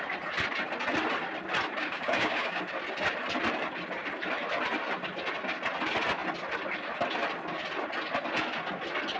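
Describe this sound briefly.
A loud machine running steadily, with a constant dense clatter of rapid knocks and no clear pitch.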